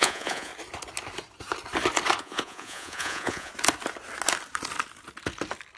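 Cardboard box being opened by hand, with the brown paper bag inside rustling and crinkling as it is handled, in a dense run of sharp crackles and snaps.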